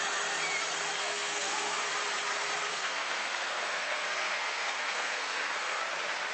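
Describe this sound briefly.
Audience applauding, a dense and steady clapping.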